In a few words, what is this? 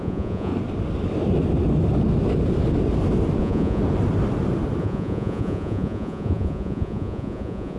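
ocean waves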